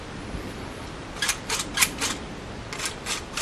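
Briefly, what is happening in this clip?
3D-printed plastic grabber worked by its scissor handles, its parts clicking as the claws open and shut.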